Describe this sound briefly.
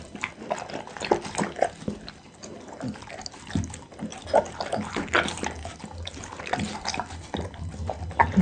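Pit bull eating raw meat close to a microphone: irregular wet chewing, smacking and licking sounds.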